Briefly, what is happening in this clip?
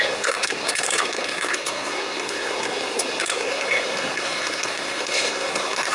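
Irregular plastic clicks and rattles from handling the Ambient Weather WS-1000 outdoor sensor array while rechargeable batteries are fitted into its battery compartment.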